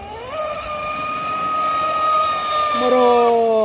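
High-revving whine of an RC speedboat's Leopard 4074 2200 kV brushless electric motor on 6S. It climbs in pitch about half a second in as the boat accelerates, holds steady, then falls in pitch near the end as the boat passes by.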